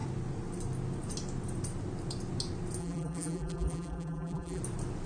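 Curry masala and potatoes frying in a pan on a gas stove, with faint crackles and light taps of a metal ladle over a steady low hum.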